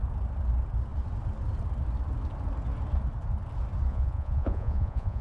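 Wind rumbling on an action camera's microphone during a bicycle ride, with a short rising squeak a little before the end.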